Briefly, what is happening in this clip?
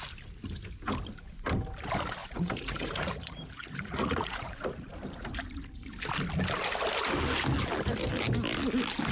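Water splashing and sloshing around a small boat.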